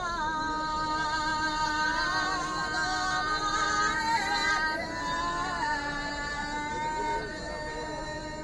Matilde Politti Simona di Gregorio anctichi canti femminili siciliani (EDIROL R-09hr)